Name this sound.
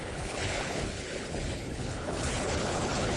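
ocean surf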